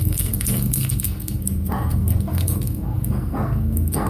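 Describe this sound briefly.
Crinkly cellophane candy wrapper being twisted and pulled open by fingers around a hard candy, giving irregular clusters of sharp crackles over a steady low hum.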